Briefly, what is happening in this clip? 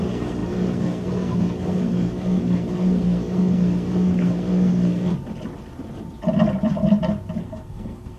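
Whirlpool WTW7300DW top-load washer running its rinse-and-spin cycle.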